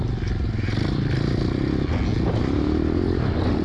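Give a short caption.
Pit bike engine, heard close up from the onboard camera, revving up and down again and again as the bike is ridden hard around a muddy motocross track.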